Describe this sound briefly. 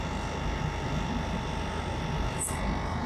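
Steady low rumble of a car moving slowly.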